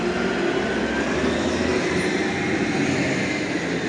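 Steady city street traffic noise, with an engine hum whose pitch slowly rises.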